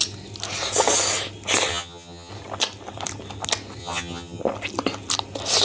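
Close-up mouth sounds of a person eating rice and chicken curry by hand: wet chewing and lip smacking with many small clicks, and squelches from fingers mixing the rice on the plate, over a steady low hum.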